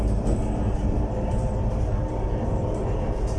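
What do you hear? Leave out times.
Steady low drone of an Iveco Urbanway 12M city bus heard from inside the passenger cabin, engine and road rumble while the bus runs along.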